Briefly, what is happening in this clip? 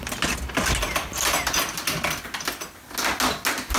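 Rapid clicks and knocks of a front storm door being opened and of footsteps coming inside.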